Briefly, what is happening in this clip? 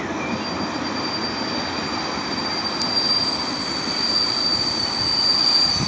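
Container wagons of a long freight train rolling past and away, the rumble of the wheels fading.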